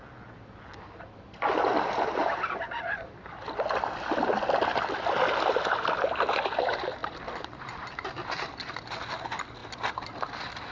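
Water splashing: a hooked bass thrashing at the pond surface as it is reeled in. It breaks out suddenly almost two seconds in, stays busy for several seconds and then dies down to lighter splashes.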